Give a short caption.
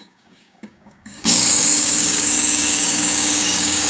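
Work Sharp Ken Onion Edition belt sharpener running with a knife blade held to its coarse belt, grinding a new edge.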